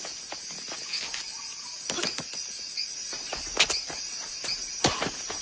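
Insects chirping steadily, with scattered sharp clicks and knocks; the strongest two come near four and five seconds in.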